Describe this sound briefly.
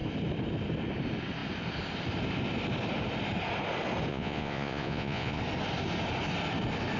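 Airbus A321 airliner's twin jet engines running at taxi power as it taxis past, a steady, loud engine noise with a thin whine riding on it.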